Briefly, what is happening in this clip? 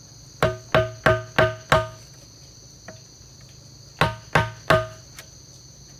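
Wood-handled chisel struck with a wooden mallet, cutting a slot into a green bamboo pole.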